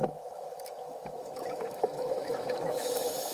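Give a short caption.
Underwater sound of scuba breathing through a regulator.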